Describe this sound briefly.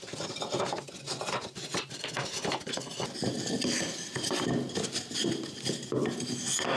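Thin wooden tambour-door slats clicking and clattering against one another and the workbench as they are handled, laid side by side and pushed together, in a run of irregular sharp knocks.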